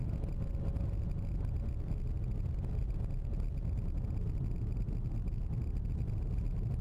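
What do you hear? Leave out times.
A car driving along a narrow asphalt road, heard from inside the cabin: a steady low rumble of engine and tyres.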